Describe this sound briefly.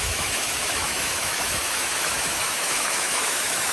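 A small waterfall splashing into a rock pool.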